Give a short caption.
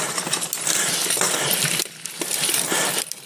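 2019 Giant Stance 2 mountain bike rolling over a loose, sandy dirt singletrack.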